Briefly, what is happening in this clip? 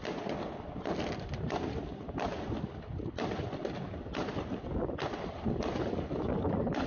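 Aerial fireworks launching and bursting.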